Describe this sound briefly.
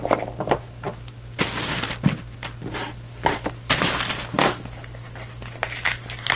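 A taped paper padded mailer being handled and pulled open: irregular crinkling and tearing of paper and tape with sharp crackles.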